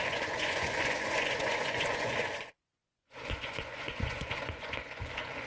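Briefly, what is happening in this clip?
Conference audience applauding: dense, steady clapping from many hands.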